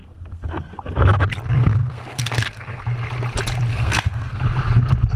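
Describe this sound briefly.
Seawater splashing and rushing over a surfboard-mounted camera as a surfer paddles and a breaking wave washes over the board. Many sharp splashes over a steady low rumble.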